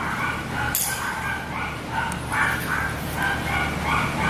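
A small dog yapping over and over: short, high-pitched yips about three a second, with no break.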